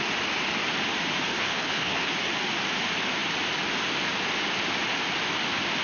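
Loud, steady rushing roar of rain-swollen river water pouring over a concrete spillway and churning in the pool below.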